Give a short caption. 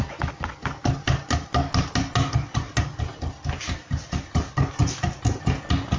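Hands patting and pressing oiled msemen dough flat on an oiled plate.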